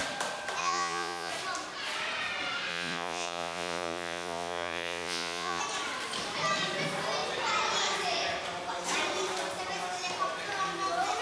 Soundscapes > Indoors
6 - Crianças conversando e brincando na escola - Kids talking and playing on school (brazilian portuguese)
Áudio gravado no Colégio Objetivo de Botafogo, na cidade do Rio de Janeiro (Rua Álvaro Ramos, n° 441) no dia 6 de outubro de 2022. Gravação originalmente feita para o documentário "Amaro: O Colégio da Memória", sobre o vizinho Colégio Santo Amaro, que fechou durante a pandemia. Crianças brincando e conversando, relativamente perto do microfone. Vozes de adultos (inspetores) aparecem ocasionalmente e há uma faxineira varrendo o chão. No final, falo que foi gravado no lugar onde as crianças estavam lanchando, onde havia poucas delas, a maioria já tinha subido para jogar futebol e brincar no parquinho. Foi utilizado o gravador Zoom H1N. // Audio recorded at the Objetivo School in the Botafogo neighborhood, in Rio de Janeiro, on the october 6th, 2022. Recording originally made for the brazilian documentary feature film "Amaro: The School in Our Memory", which tells the story of the Santo Amaro School, also located in Botafogo, but closed during the pandemic.
brasil, brasileiros, brazil, brazilians, broom, child, children, escola, infantil, kid, kids, kindergarten, patio, playground, playing, portugues, portuguese, school, shcool-yard, voices, vozerio, zoomh1n